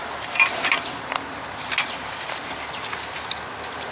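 Steel tines of a Tornado hand twist-cultivator working loose garden soil: a handful of short, sharp scraping clicks as the tines twist and catch on grit and stones, the loudest about two seconds in.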